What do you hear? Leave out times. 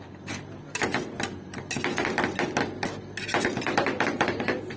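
Metal spatulas rapidly chopping fruit into the ice-cream base on the frozen steel plate of a rolled-ice-cream machine.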